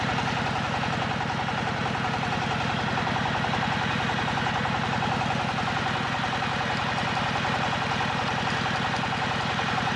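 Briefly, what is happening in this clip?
Engine of a hydraulic water-well drilling rig running steadily, with a dense, even rhythm.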